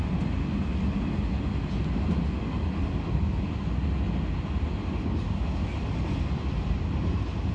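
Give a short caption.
Passenger train running on the rails.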